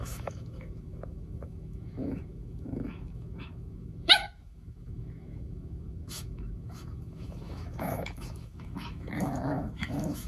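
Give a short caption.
Two puppies play-fighting, growling in short, low bouts, with scuffling clicks between them.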